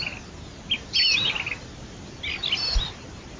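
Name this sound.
bird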